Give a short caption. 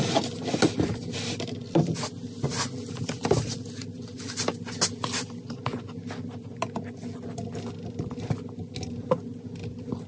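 Soapmaking containers and utensils being handled on a tabletop.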